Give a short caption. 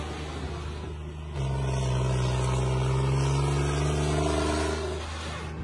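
John Deere tractor's diesel engine revving hard while spinning through loose sand, blowing black smoke from its tall exhaust stack.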